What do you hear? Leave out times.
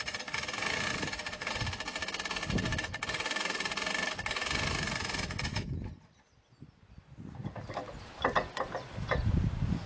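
Hand-cranked cable winch ratcheting in a fast, steady run of clicks as it drags a log onto a sawmill bed.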